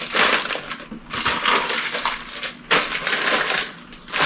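Plastic packaging of a pack of drinking straws crinkling and rustling in irregular bursts as it is handled, with a sharper crackle about three seconds in.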